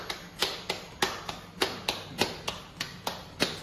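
Bare hands slapping a disc of wet bajra (pearl millet) and spinach thepla dough flat between the palms. The pats are even, about three a second, and every other one is louder.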